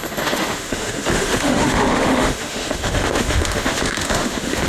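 A mountain bike descends rocky singletrack. Its tyres rumble and crunch over dirt and loose stones, and the bike rattles in many sharp, irregular knocks. There is a low rumble of wind on the microphone throughout.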